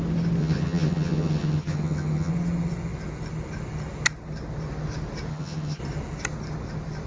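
A dematting tool raking through a Maltese puppy's tightly matted coat in repeated short, scratchy strokes, snagging on the mats. A steady low hum runs underneath, and two sharp clicks come in the second half.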